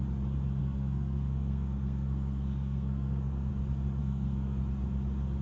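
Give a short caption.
Steady low mechanical hum of a through-wall hotel-room air-conditioner unit running, made of a few constant low tones. Beer pouring from a can into a glass and fizzing sounds faint beneath it.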